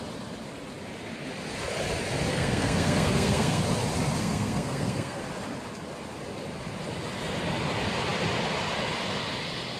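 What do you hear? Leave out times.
Black Sea waves breaking on the shore.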